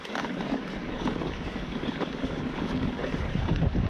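Mountain bike ridden over a rocky dirt trail: tyres crunching and the bike rattling, with several sharp knocks as it hits stones, and wind buffeting the microphone.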